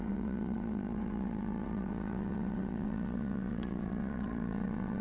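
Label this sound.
ATV engine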